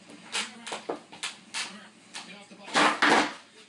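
Skateboard ollie on carpet: a few light knocks of board and feet, then a loud double clack about three seconds in as the tail pops and the wheels land.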